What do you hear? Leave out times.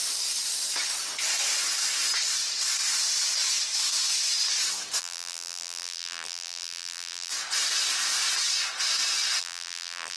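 3 kW fiber laser cutter cutting 3 mm stainless steel sheet: a steady high hiss of the assist-gas jet at the cutting head as it cuts a series of small holes.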